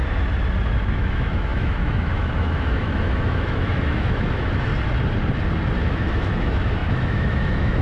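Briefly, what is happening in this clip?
Steady, loud rumble of a vehicle in motion, with a faint high whine that wavers in pitch.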